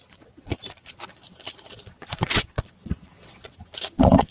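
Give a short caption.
A paintbrush scratching and swishing across a stretched canvas in strokes.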